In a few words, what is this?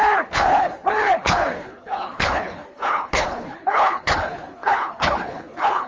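chest-beating crowd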